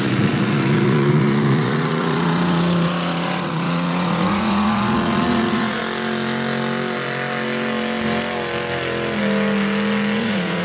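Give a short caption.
Pulling tractor's engine running hard under load as it drags a weight-transfer sled down the track, its pitch rising and falling with the revs.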